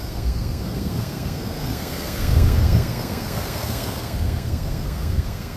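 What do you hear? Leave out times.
Wind buffeting the microphone on a moving boat, over the rush of choppy water; the gusts come and go.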